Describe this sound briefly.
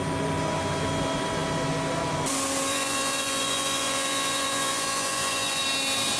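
Five-axis milling machine's spindle running as it mills the teeth of a gear: a steady whine made of several tones over a cutting hiss.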